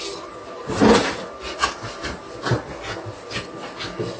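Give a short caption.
Hands kneading sticky chapati dough in a glass bowl.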